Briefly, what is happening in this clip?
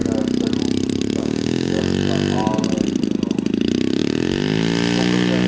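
DLE 85cc two-stroke twin gas engine of a 1:3 scale RC Fokker D.VII biplane, running at low throttle with two short blips up and back down in pitch.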